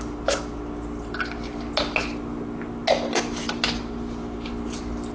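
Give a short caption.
Plastic vitamin pill bottle being handled, with about ten scattered short clicks and taps as the cap is worked and pills are tipped out. A steady low hum runs underneath.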